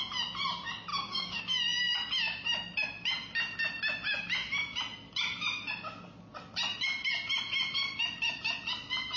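Red fox giving a long run of high-pitched whining yips, several a second, the first ones sliding up in pitch. There is a brief pause about six seconds in.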